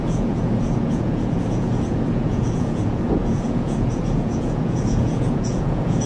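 Whiteboard marker writing on a whiteboard: faint, short squeaky strokes in an irregular run as a word is written out.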